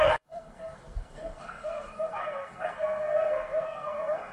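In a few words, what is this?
hunting dog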